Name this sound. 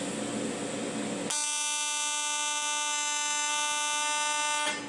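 TIG welder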